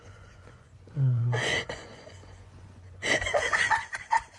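A person gives a short, low groan about a second in, then a run of short, giggling laughs about three seconds in.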